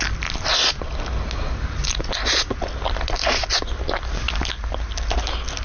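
Close-miked mouth sounds of eating a chocolate-topped layered cake: biting, chewing and crunching, with many short sharp wet clicks and crackles.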